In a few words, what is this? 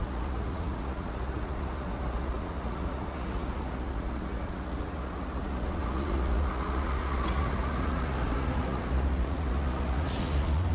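traffic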